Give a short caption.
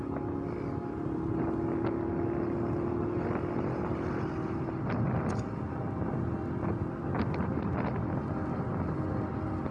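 Honda TMX 125 Alpha single-cylinder motorcycle engine running under way, its steady tone rising slightly as the bike speeds up, with wind rushing over the helmet-mounted microphone.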